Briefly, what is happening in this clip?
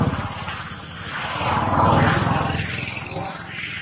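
A macaque's low, pulsing grunts in two drawn-out stretches.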